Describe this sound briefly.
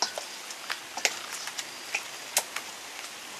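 Hand mixing raw chicken pieces in a wet marinade in a stainless steel bowl.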